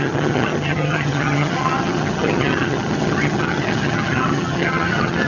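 Dirt late model race car's V8 engine idling steadily, with an announcer's voice over the public-address system on top; all sound cuts off suddenly near the end.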